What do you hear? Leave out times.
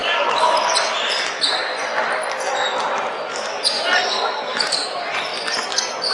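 Basketball bouncing on a hardwood court amid a game in a large echoing sports hall, with repeated sharp impacts over indistinct shouting and chatter from players and spectators.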